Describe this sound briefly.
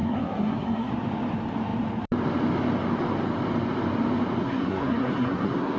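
Steady, loud rushing noise of a freight-car fire being fought: fire-hose water streams and flames, over a steady engine hum.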